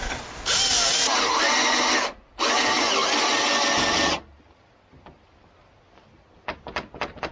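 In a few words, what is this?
cordless drill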